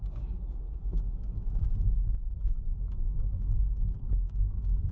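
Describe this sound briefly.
Cabin noise of a 2018 Kia Forte S's four-cylinder car on the move: a steady low rumble of engine and tyres on the road, with scattered small clicks and rattles.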